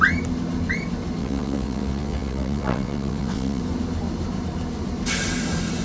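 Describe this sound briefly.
A Randen tram standing still with its equipment giving a steady low hum.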